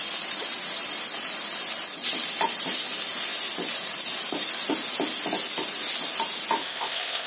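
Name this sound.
frying pan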